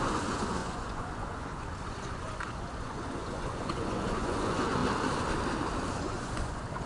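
Steady wind buffeting the microphone, with sea waves washing against the rocks of a stone breakwater.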